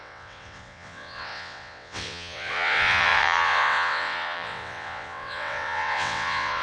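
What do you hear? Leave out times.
Volleyball rally in a school gymnasium.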